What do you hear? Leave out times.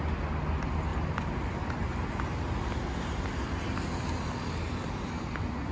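Steady outdoor city noise: a hum of road traffic with a low rumble underneath and no distinct events standing out.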